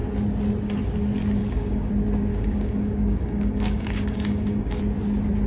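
Steady low electrical hum of lab instruments, with a few faint clicks, the sharpest about three and a half seconds in.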